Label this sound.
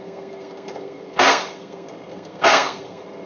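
pistol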